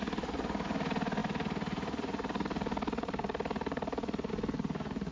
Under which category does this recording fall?
Soundscapes > Urban